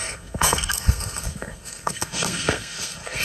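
Metal garden trowel scooping rocky, gravelly soil and tipping it into a plastic cup: faint scattered scrapes and clicks of the blade and stones.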